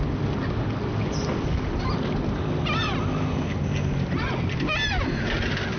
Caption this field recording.
A man was feeding lots of birds, mainly gulls, mallards and coots. Traffic on the background and sometimes people passes. Recorded with Zoom H2n (Mid/Side recording).